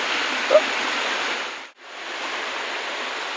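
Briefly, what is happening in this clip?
Shallow forest stream running over stones, a steady rush of water.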